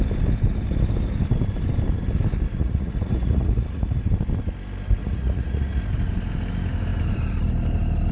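Motorcycle engine running at low speed, with a rough, uneven rumble. It drops briefly about five seconds in, then builds steadily as the bike pulls away.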